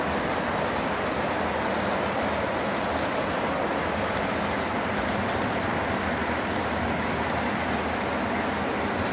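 Several model trains rolling on the layout's track: a steady whirr of motors and metal wheels on rail, with faint scattered ticking.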